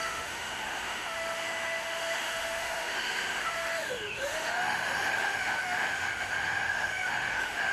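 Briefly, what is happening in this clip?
Mondial Turbo Cycle corded handheld vacuum cleaner running over sofa upholstery, a steady high motor whine whose pitch wavers slightly as the nozzle is worked.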